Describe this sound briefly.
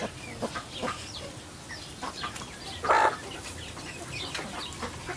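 Chickens clucking in many short, scattered calls.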